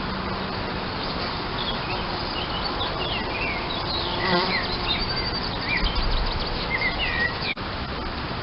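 An insect, a fly or bee, buzzing close to the microphone, loudest for a moment about halfway through, over short high chirping calls.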